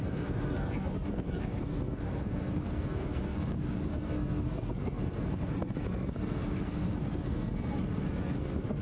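28-foot Nordic Heat V-hull powerboat's engine running at cruising speed, a steady drone with wind rushing over the microphone, at about 4800–4900 RPM and near 70 mph.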